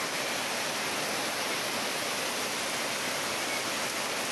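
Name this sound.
rain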